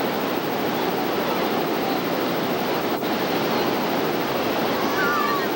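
Ocean surf washing onto a shallow sandy beach, a steady rushing noise.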